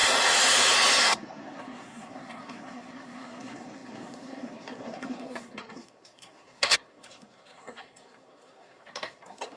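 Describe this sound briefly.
Machinery running.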